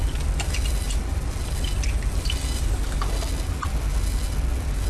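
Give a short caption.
Sparse, faint computer keyboard and mouse clicks as a line of code is selected, copied and pasted, over a steady low hum.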